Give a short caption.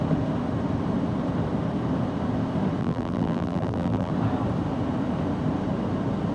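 Blizzard wind rushing steadily, with a deep rumble from wind buffeting the microphone.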